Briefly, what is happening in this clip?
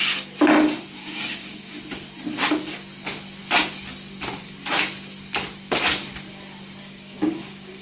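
Long thin wooden rolling pin rolling out flatbread dough on a round wooden board: rubbing and rolling, with a series of sharp wooden knocks as the pin strikes the board.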